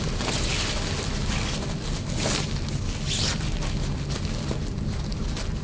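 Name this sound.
isolation gown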